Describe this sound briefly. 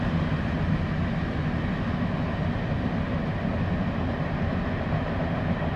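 Freight train of empty open-top hopper cars rolling steadily past, a continuous rumble of steel wheels on rail.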